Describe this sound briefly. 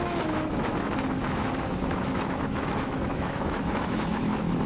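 Steady road noise from a moving car, with wind buffeting the microphone. Faint held notes that change pitch in steps sound underneath.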